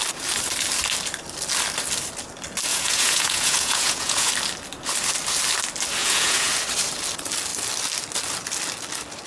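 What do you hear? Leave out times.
Clear disposable plastic gloves crinkling and crackling almost without pause as hands roll gimbap, with dry seaweed sheets rustling under them.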